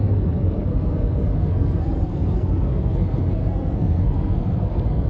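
Steady low road and engine rumble inside a moving car's cabin, with no distinct events.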